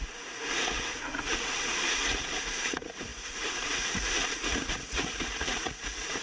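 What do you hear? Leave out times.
Plastic sled running fast down a snowy hill, its hull scraping and hissing over the snow without a break.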